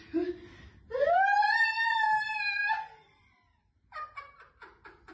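A woman's long wailing cry that rises in pitch and is held for about two seconds, followed after a short pause by a quick run of short, broken cries like sobbing.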